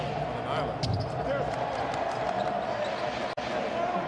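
Basketball arena sound during live play: steady crowd hubbub, sneakers squeaking on the hardwood court and a ball bouncing. The sound cuts out for an instant near the end.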